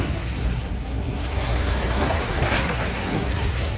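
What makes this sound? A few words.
lake waves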